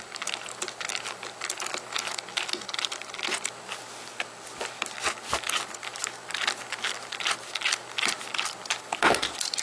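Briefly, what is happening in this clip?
Small T4 Torx screwdriver and fingers working the screws out of a BlackBerry 8300-series phone's plastic housing: irregular light clicks and scrapes.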